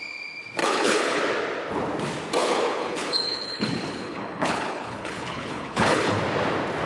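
A squash ball being struck by rackets and hitting the court walls during a rally: about four sharp hits a second or two apart, each ringing on in the echoing court. Short high squeaks of shoes on the wooden floor come in between.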